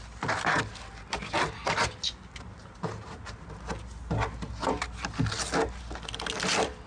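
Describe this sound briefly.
Sandpaper rubbed rapidly back and forth around a freshly drilled hole in a blue plastic barrel, smoothing the hole's edge.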